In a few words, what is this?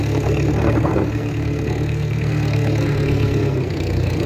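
engine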